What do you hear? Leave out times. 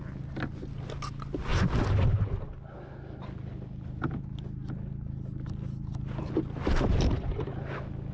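An engine idling steadily.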